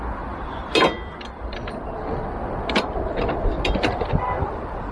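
Irregular clicks and knocks of a metal luggage rack, grab handle and a Torx bit tool being handled as the rack is lined up and a bolt started; the sharpest knock comes about a second in, with a quicker run of clicks later on.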